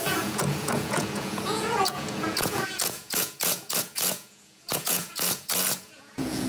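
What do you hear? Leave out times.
Sharp metal clicks and clinks as a steel angle-bracket tool rest and its bolt are fitted to a bench grinder. Later comes a low hum in short spells from a power driver turning a socket on the bolt, with a few more clicks.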